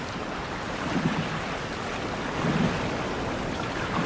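Steady sea ambience of waves washing and wind, with a soft low swell of water about every second and a half.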